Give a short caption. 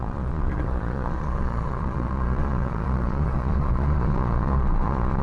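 Interior noise of a Renault Fluence driving slowly in traffic.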